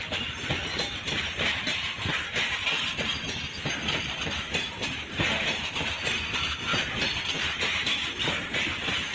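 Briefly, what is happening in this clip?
A goods train of tarpaulin-covered open wagons rolling past close by: steady, loud wheel-on-rail noise with a continual clickety-clack of wheels over rail joints.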